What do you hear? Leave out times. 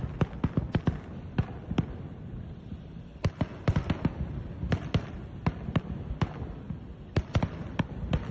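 Fireworks display.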